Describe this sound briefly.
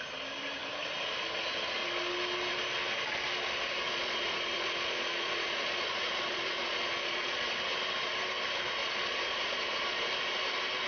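Electric hand mixer beating raw eggs in a glass measuring jug.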